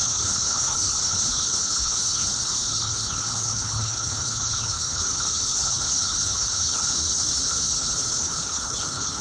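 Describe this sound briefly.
Massed chorus of 17-year periodical cicadas.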